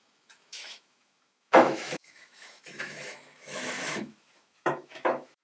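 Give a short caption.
Mitered scrap-wood frame pieces being handled and slid across a plywood workbench: wood scraping and rubbing on wood.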